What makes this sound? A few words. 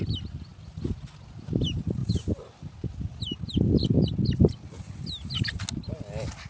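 wire handling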